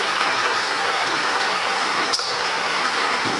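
A loud, steady hiss of noise like static, cutting in and out abruptly, with one brief click a little after halfway.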